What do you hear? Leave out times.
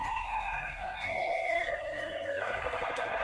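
Police car siren.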